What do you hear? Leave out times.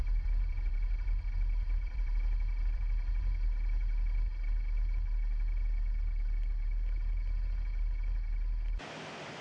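Motorcycle engine running as the bike rides along, under a heavy low rumble.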